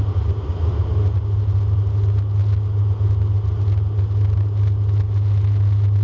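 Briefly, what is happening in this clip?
DHC-8-Q400's Pratt & Whitney PW150A turboprop and six-bladed propeller heard from inside the cabin: a loud, steady low drone with rushing airflow noise, the airliner on approach with its landing gear extended.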